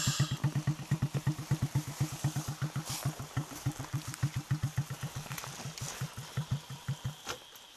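Small motorcycle engine idling roughly on its own, its slow firing beats getting slower and weaker until it dies out about seven and a half seconds in.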